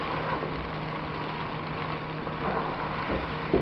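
Chopped onion, peppers, tomato, scallion and thyme sizzling steadily as they sauté in vegetable and coconut oil in a wok, with a few light knocks of the spoon stirring in the second half.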